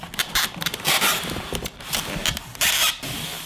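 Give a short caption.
Cardboard box being unpacked by hand: tape tearing, cardboard flaps scraping and rustling, and plastic wrapping crinkling as the packed machine with its foam end blocks is lifted out, in irregular bursts with a few short quiet gaps.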